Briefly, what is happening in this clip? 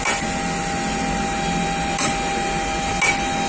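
Three sharp mechanical clicks on the radio bench.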